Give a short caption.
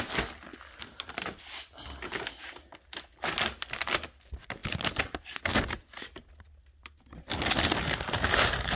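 Paper bag of cat litter crinkling and rustling as it is opened and handled.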